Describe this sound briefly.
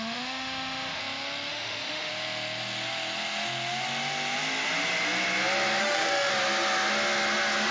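Supercharged engine of a super modified four-wheel-drive pulling truck at full throttle under the load of the pulling sled. It comes in loud at once.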